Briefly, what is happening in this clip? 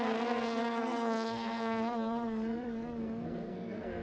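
Longtail racing boat engines running flat out as two boats race past, with the hiss of their spray.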